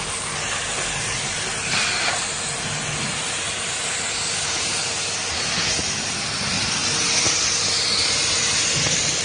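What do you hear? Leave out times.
Cylinder vacuum cleaner running, its floor head sucking along bare wooden floorboards: a steady rushing hiss over a constant motor whine, rising and falling a little as the nozzle moves.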